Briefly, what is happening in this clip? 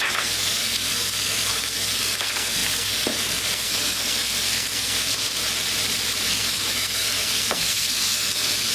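Burger patties frying with a steady sizzle, plus a few light clicks and rattles from seasoning shakers.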